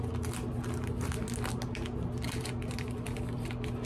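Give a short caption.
Clear plastic packaging bags being handled, giving irregular crinkles, clicks and taps, over a steady low hum.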